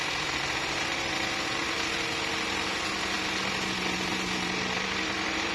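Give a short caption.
Vertical band sawmill running, its blade cutting lengthwise through a timber beam: a steady, loud machine din with a low hum that shifts slightly in pitch now and then.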